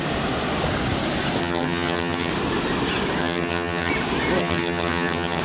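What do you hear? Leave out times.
Steady rushing noise of water pouring over a dam spillway, even and unbroken, with a few faint clicks over it.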